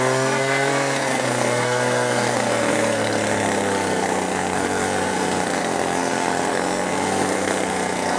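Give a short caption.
Small two-stroke engine of a homemade 12 V generator running under charging load, directly coupled to an alternator.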